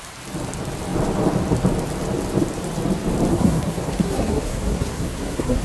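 Rain falling with a low rolling rumble of thunder that swells about half a second in.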